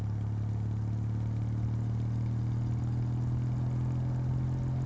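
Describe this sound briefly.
Kawasaki W800's air-cooled 773 cc parallel-twin engine running through its stock exhaust while the bike is ridden. The engine note is steady.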